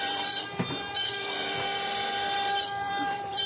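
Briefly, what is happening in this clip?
CNC router spindle running with a steady whine while its small bit mills a pocket into a wooden board.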